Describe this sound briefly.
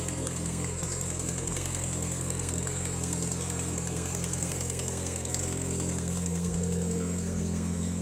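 Freshly rebuilt Audi 1.8T turbocharged inline-four idling steadily, running on its first start after the rebuild.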